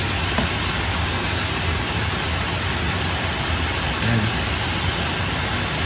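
Steady sizzling hiss of mixed vegetables stir-frying in a hot skillet.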